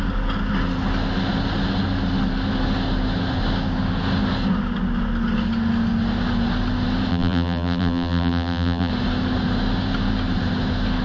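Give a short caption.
Snowmobile engine on a 2008 Polaris Dragon Turbo running at a steady cruise on a packed trail, heard from the sled itself. The engine pitch holds even.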